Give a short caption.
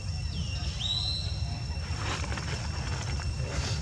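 A few high, thin animal calls.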